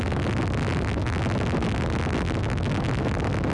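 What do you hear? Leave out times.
Twin Mercury Optimax 300 two-stroke V6 outboards running at high speed, a loud steady drone mixed with wind on the microphone and the rush of the wake.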